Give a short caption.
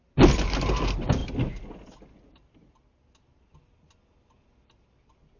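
Car collision.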